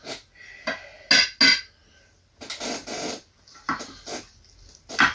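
Metal spatula scraping and tapping in a foil-lined baking pan as a slice of meatloaf is lifted out. Two sharp clicks come about a second in, then softer scrapes and rustles against the thin aluminium foil.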